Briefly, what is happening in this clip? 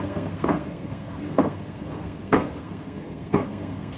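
A run of light clicks.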